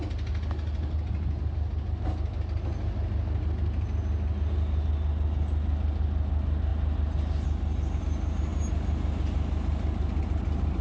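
ICF-built diesel multiple unit (DEMU) train's diesel engine idling, a steady low drone.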